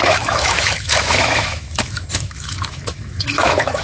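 Muddy water splashing and trickling as a metal bowl scoops it out of a small dug hole and tips it away. There are two sharp knocks about two seconds in.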